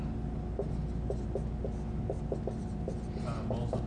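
Dry-erase marker writing on a whiteboard: a series of faint, short strokes as letters are written, over a steady low room hum.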